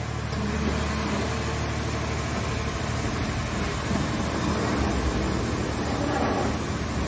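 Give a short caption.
Hydraulic power unit of a scrap car-shell baler running with a steady low hum while its folding lids close and press the car body.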